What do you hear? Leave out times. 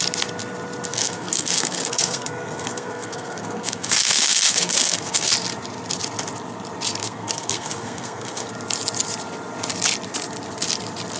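Baking paper crinkling and puff pastry being handled as the filled strips are twisted, in short bursts of rustling.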